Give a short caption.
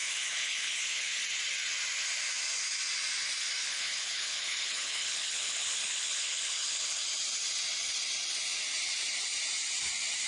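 Steam hissing steadily from NSW 59 class steam locomotive 5917 standing at the platform, with no exhaust beats.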